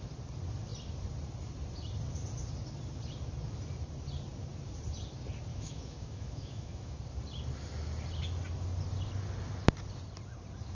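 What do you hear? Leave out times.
Outdoor ambience.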